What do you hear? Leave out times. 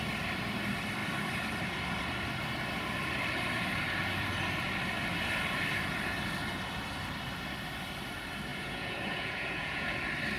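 LDH1250 diesel-hydraulic locomotive approaching slowly with a freight train.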